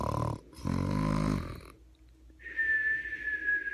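Two drawn-out voice-like sounds, the second about a second long, then a high steady whistling tone that begins past the halfway point and slowly falls in pitch.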